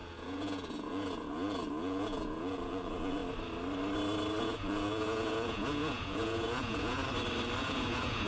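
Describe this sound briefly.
2001 Suzuki RM250's single-cylinder two-stroke dirt bike engine under way, its pitch repeatedly rising and falling as the throttle is worked on a rough trail.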